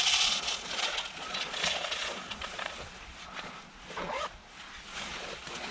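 Rustling and zipping of a backpack as snacks are packed away, loudest in the first second, then smaller rustles.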